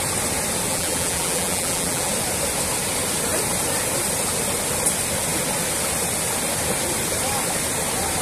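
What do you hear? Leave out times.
Waterfall: a steady rush of falling water.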